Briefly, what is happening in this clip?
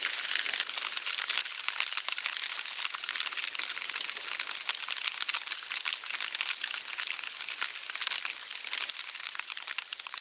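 Wood fire crackling with sharp irregular pops.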